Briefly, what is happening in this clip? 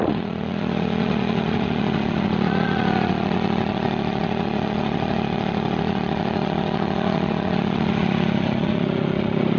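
An engine running at a steady speed, its pitch holding even throughout.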